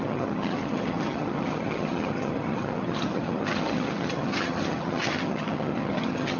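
Small plastic zip bags of diamond-painting drills being handled and laid down, giving faint crinkles and light clicks over a steady low hum.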